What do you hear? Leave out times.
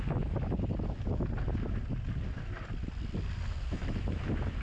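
Wind buffeting a handlebar-mounted action camera's microphone as a mountain bike descends a gravel trail at speed, with tyre crunch and frequent knocks and rattles from the bike over bumps.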